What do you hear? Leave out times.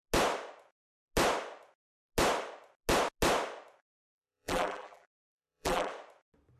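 A volley of gunshots from revolvers and a shotgun.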